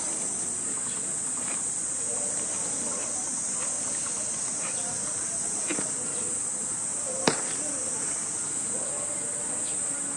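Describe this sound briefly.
Cicadas droning in a steady high-pitched summer chorus.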